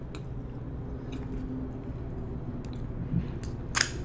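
Close-up mouth sounds of someone eating: quiet chewing with a few short wet clicks and smacks, the loudest about three and a half seconds in as she licks her fingers.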